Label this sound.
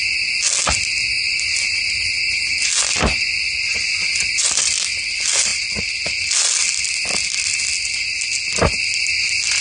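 burning magnesium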